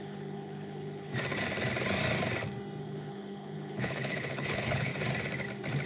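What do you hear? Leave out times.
Industrial lockstitch sewing machine stitching a collar onto a shirt neckline in four short runs.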